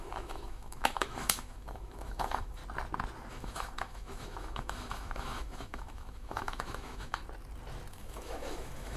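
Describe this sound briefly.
Protective release paper being peeled off the sticky surface of a diamond painting canvas: irregular crackling and tearing as the glue lets go, with rustling of the paper.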